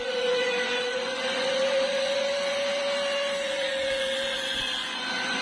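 Electric motor spinning a sanding disc, with a steady whine that sags slightly in pitch now and then, and the rasping hiss of plywood being sanded against the disc.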